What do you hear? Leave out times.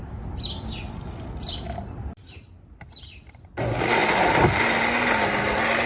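Birds chirping repeatedly in the background.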